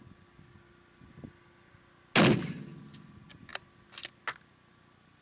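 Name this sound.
rifle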